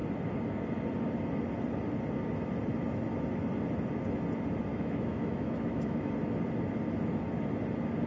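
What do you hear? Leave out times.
Jet airliner cabin noise heard from a window seat over the wing: the turbofan engines' steady drone and the rush of air past the fuselage, with a low hum and a faint higher whine that hold steady throughout.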